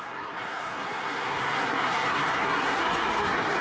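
Steady, even background noise with no distinct events, fading in and growing gradually louder.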